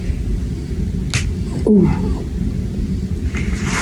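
A single sharp click, then about half a second later a short falling vocal sound, like a brief 'mm' or grunt.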